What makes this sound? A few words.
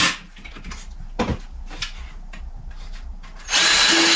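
power drill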